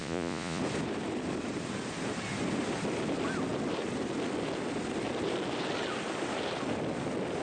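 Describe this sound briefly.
Ocean surf breaking and washing up the beach, a steady rushing, with wind buffeting the microphone.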